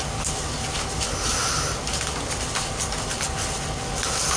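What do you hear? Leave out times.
Scattered, irregular computer keyboard clicks over a steady low hum.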